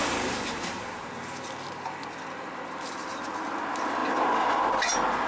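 Close-up rustling and scraping as a hand presses and rocks an exhaust downpipe that is split at the manifold joint. The noise swells and fades, with a sharp click about five seconds in.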